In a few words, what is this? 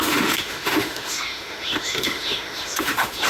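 spoon and bowl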